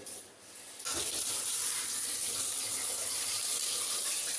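Water with Maggi noodles simmering in a hot aluminium kadhai, a steady bubbling hiss that starts suddenly about a second in.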